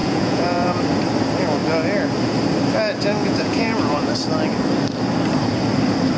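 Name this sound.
pry bar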